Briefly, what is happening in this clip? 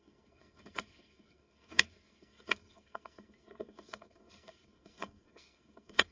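Kitchen knife chopping daikon radish and carrot on a wooden cutting board: irregular sharp knocks of the blade on the board.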